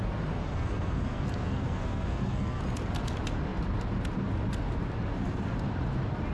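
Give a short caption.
Busy downtown street ambience: a steady rumble of passing traffic with the chatter of pedestrians on a crowded sidewalk.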